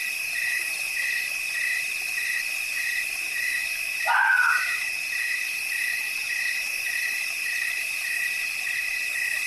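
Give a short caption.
Night-time animal chorus.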